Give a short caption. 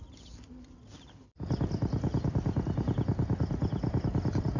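Insects chirping in short, regularly repeated high trills.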